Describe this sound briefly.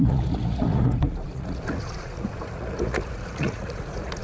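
Wind buffeting the microphone and water rushing and splashing against the hull of a Sunfish sailing dinghy under way.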